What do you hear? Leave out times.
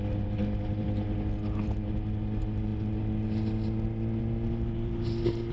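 Sport motorcycle engine running at a steady cruise, its pitch drifting gently up and down with the throttle.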